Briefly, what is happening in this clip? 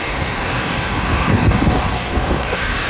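Carrier Sentry 15 two-ton heat pump outdoor unit running in cooling mode: the condenser fan and compressor hum steadily with a few high steady tones.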